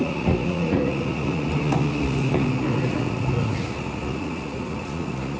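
Electric commuter train running on the Seibu line, its motor whine gliding down in pitch as it slows, with a few clicks from the rails over steady running noise. The sound eases off in the last couple of seconds.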